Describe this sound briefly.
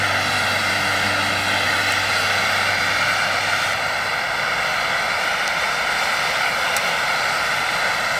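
A portable gas camping stove's burner running steadily at full flame under a pot of stew, a constant loud roar.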